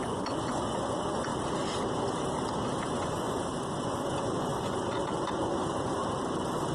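A few light scattered plastic clicks as a spill-free funnel's adapter is twisted and seated on a coolant reservoir neck, over a steady low hiss.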